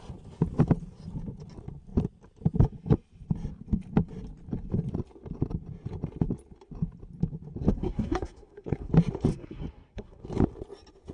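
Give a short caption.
Handling noise on a trail camera: cloth rubbing, scraping and knocking against the camera body.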